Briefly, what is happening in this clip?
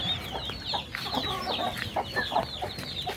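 A poultry flock of chickens and young turkeys calling: a dense chorus of high peeping runs on.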